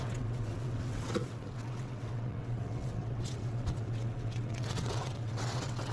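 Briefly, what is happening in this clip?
Sandwich-counter handling noises.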